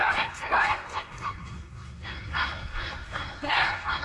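A dog barking during an agility run: three loud, short barks, two in the first second and one near the end, with a person's voice calling in between.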